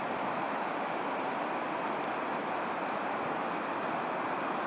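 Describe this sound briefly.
A river in flood rushing past: a steady, loud wash of fast, turbulent muddy water.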